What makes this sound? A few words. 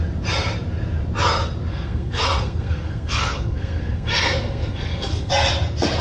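breathing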